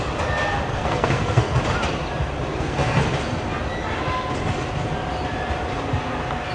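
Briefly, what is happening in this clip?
Track-maintenance work train, a string of yellow maintenance machines and rail wagons, rolling along the rails and moving away. Its wheels clack over the rail joints under a steady rumble that slowly fades.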